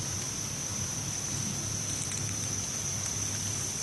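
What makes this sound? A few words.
crickets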